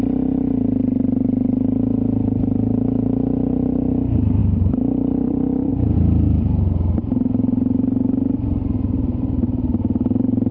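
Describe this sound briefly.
Dirt bike engine running under way on a rough trail, heard close from the rider's helmet.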